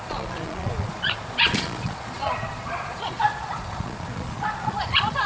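A dog barking: a few short, sharp barks, the loudest about one and a half seconds in and more around four and a half seconds in.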